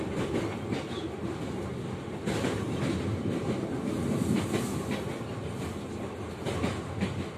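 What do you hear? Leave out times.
Type E metro train running at speed, heard from inside the car: a steady rumble of wheels on rail with irregular clicks and clacks over rail joints.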